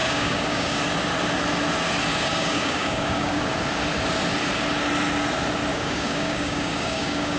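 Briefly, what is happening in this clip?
Boeing 777 airliner running steadily on the apron while being pushed back by a tug. A loud, even jet rush with a constant low hum under it.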